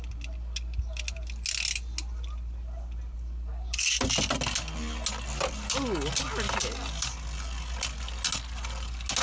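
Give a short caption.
Beyblade spinning tops in a blue plastic stadium.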